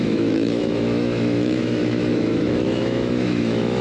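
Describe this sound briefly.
Honda CB300's single-cylinder engine with an aftermarket exhaust running hard while riding.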